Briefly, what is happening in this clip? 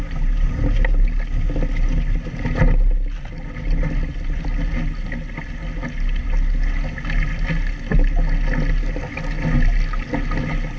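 Phantom sailing dinghy moving fast through choppy water: water rushing and splashing along the hull, under heavy wind rumble on the microphone that swells and eases with the gusts.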